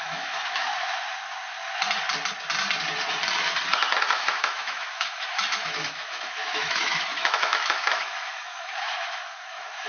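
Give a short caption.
Small plastic balls rattling and clattering inside a turning LEGO screw lift built from transparent orange STUNTZ curved panels, a dense run of clicks and knocks.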